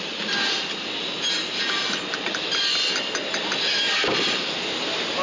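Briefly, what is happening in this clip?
Steady machinery noise of a construction site, with indistinct voices under it and a few light metal clicks.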